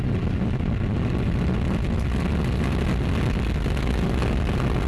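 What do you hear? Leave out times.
Ariane 5 ECA rocket at liftoff, its Vulcain 2 main engine and two solid rocket boosters firing together: a loud, steady, deep rumble that holds level as the launcher climbs away.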